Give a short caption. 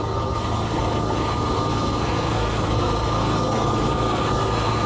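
Motorcycle engine running steadily while riding, with road and wind noise, growing gradually louder.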